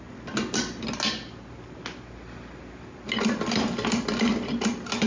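Hunter Coastal Breeze 52-inch ceiling fan running, with two bursts of rapid rattling clicks, one about half a second in and a longer one from about the middle to near the end.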